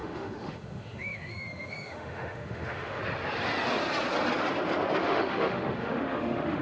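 Saudi Hawks' BAE Hawk jets flying past in formation, a broad jet noise that swells from about two seconds in and stays strong before easing near the end. A short warbling whistle sounds about a second in.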